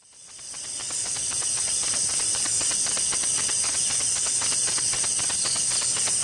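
Crickets chirping in a steady, high, rapidly pulsing trill that fades in about half a second in.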